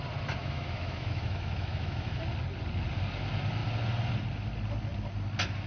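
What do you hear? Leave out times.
Heavy vehicle engines running steadily under load as a pickup truck tows a stuck school bus out of deep snow on a strap, the bus's wheels spinning and throwing snow.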